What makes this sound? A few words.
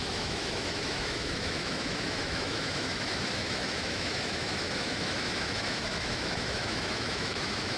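waterfall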